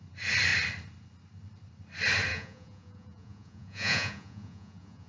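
A woman breathing out hard through the mouth, three short breaths about two seconds apart, exhaling with each lift of a dumbbell during shoulder rotations.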